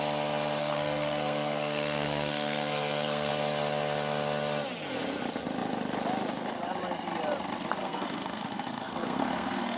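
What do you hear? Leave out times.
Model-airplane YS four-stroke glow engine running on the ground.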